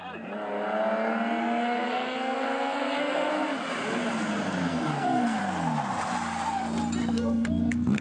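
BMW E36 3 Series race car climbing to a hairpin: its engine revs rise up through a gear, then drop as it brakes and downshifts about three and a half seconds in. The tyres squeal as it slides around the hairpin, and the engine picks up again near the end as it accelerates away.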